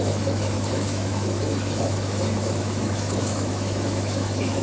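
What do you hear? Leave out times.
Marine aquarium running: a steady low pump hum under the even rush and trickle of water circulating through the tank's overflow.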